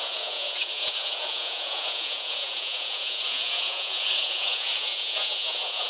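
Steady dense chatter of many caged canaries chirping and singing at once, a high-pitched din that fills the show hall, with a couple of faint clicks about a second in.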